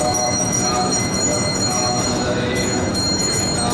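Voices chanting together in a large hall, the chant coming in short held notes, over a steady high-pitched whine.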